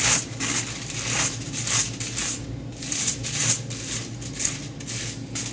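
Tint brush stroking bleach lightener onto a section of hair laid over aluminium foil: soft, irregular scratchy brush strokes, about one to two a second, as the lightener is feathered on thinly near the root.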